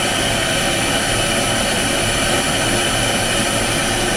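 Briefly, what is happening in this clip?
Green Chef 1.8-litre electric kettle heating water and green tea leaves, giving a steady, even noise as the water starts to come to the boil.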